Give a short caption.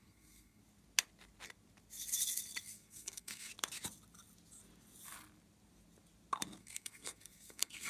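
Plastic toy-shaped slime containers being handled and opened by hand: sharp plastic clicks and snaps of lids.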